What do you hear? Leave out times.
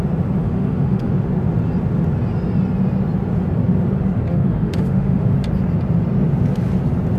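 Steady low rumble of a Boeing 747-400's cabin in flight, engine and airflow noise heard from inside the cabin, with the aircraft on low approach over water. A few faint ticks sound now and then.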